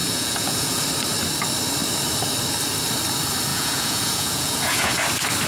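Steel bolts fizzing in hot parkerizing (phosphating) solution: a steady hiss of fine bubbles streaming off the metal, with a few faint ticks. The fizzing shows the coating reaction is still working. A few brief handling noises come near the end.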